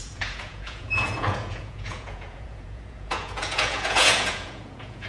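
Rustling and scraping handling noise in three bursts, the longest and loudest about three and a half to four and a half seconds in, over a steady low hum.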